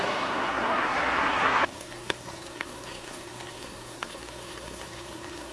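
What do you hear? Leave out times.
Sleet or freezing precipitation.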